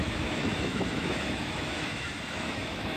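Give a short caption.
JR Central 313 series electric train running past over a level crossing.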